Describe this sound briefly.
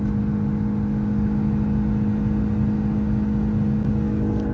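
Fiat Uno Fire 1.0 8v naturally aspirated four-cylinder engine, heard from inside the cabin, held at about 6,000 rpm at highway speed with a steady high drone.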